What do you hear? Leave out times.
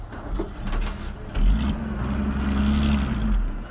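Heavy diesel engine of earthmoving machinery running steadily, pushing sand.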